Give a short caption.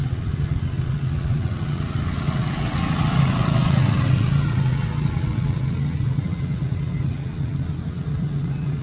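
Outdoor motor-traffic noise.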